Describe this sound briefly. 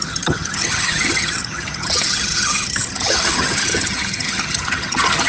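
Handling sounds of fishing from a kayak.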